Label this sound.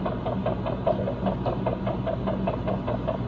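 machine hum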